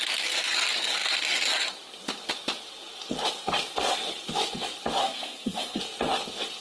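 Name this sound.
frying pan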